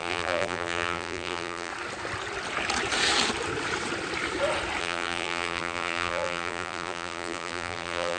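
Water rushing and splashing down a sluice box over its recovery mat: a steady wash that swells briefly about three seconds in.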